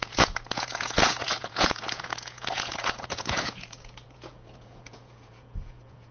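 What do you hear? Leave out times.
Plastic wrapping on a box or pack of football trading cards being torn open and crumpled.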